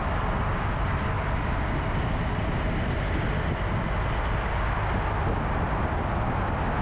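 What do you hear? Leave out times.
Riding noise from a motorcycle on the move.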